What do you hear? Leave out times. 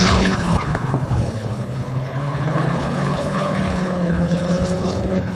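Several different cars lapping a race circuit in turn, their engines revving up and dropping back through the gears.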